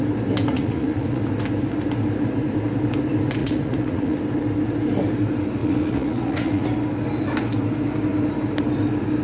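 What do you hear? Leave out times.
Pork pieces sizzling in a stainless steel pan, with scattered crackles and pops over a steady low hum. Tomato paste is squeezed onto the meat and stirred in with a spatula.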